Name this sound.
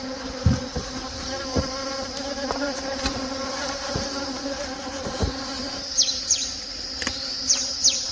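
rooster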